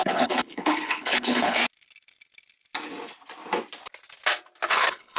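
Wooden cauls and steel pipe clamps being handled and tightened on a glued-up end-grain cutting board: a string of short scrapes and knocks, with a brief lull a little past one and a half seconds in.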